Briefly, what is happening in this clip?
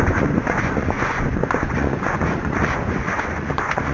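A horse's hooves striking a dirt woodland trail under a rider, over a steady rustling noise.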